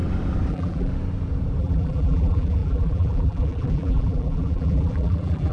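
Steady low drone of the fishing boat's engine running, with a few constant low tones under it.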